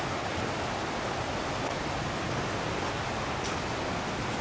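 Steady rushing of a mountain river, with two faint clicks about one and a half and three and a half seconds in.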